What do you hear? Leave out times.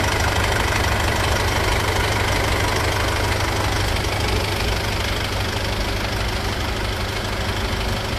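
SsangYong Korando's engine idling steadily, heard from beneath the car.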